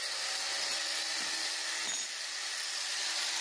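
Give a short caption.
Angle grinder with a sanding disc grinding the rusty steel blade of a butcher's chopper: a scraping hiss over the grinder's motor whine.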